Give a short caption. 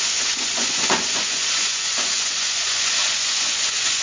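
Sliced negi and onion sizzling steadily in a hot frying pan while being stirred with wooden chopsticks, with a few light knocks of the chopsticks on the pan. One louder thump comes late on, where the boiled spaghetti goes into the pan.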